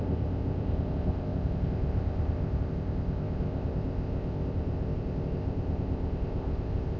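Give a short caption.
Motorcycle engine running steadily on the move.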